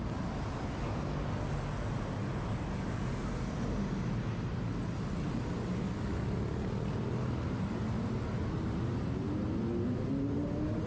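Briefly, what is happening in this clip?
Steady, loud city traffic of motorcycles, scooters and cars.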